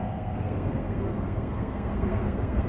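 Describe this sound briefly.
Running sound inside a Toei 5500 series electric train car: a steady rumble of wheels on rail with occasional rail-joint clacks.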